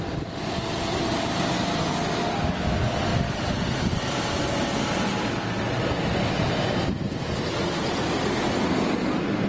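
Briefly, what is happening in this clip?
Large farm tractors driving past close by one after another: steady diesel engine noise and tyre rumble, loud throughout with brief lulls between machines.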